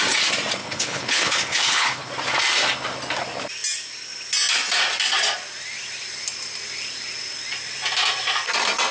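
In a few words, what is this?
cicada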